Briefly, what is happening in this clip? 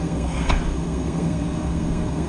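A steady low hum runs throughout, under a few faint clicks and a brief crackly rustle from hands working at the packaging of a Zippo lighter to open it.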